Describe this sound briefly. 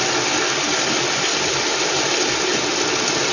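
Chicken and masala sizzling steadily in a pot on the stove, with fresh coriander and mint leaves just added on top: an even hiss with no breaks.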